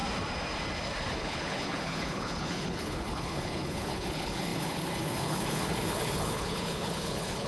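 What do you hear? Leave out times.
F/A-18 Super Hornet jet engines running on a carrier flight deck: a loud, steady jet rush with high whining tones that slide up and down.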